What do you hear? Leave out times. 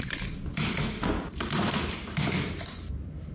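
Hand tools and metal parts of a Predator 212 small engine clicking and clinking during assembly of the cylinder head and valvetrain.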